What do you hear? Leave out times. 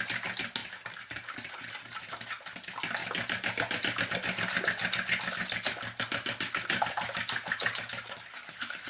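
Fork beating eggs in a plastic bowl.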